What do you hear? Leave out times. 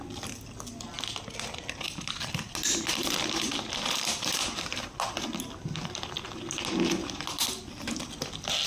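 Plastic snack bag crinkling in spells as a hand rummages in it for crispy spiral crackers, with crisp snacks crunching between the spells.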